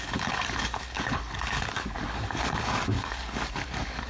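Kraft bubble mailer being opened by hand: the paper and bubble lining crinkle and crackle in irregular bursts, with a couple of sharper clicks, the loudest about three quarters of the way through.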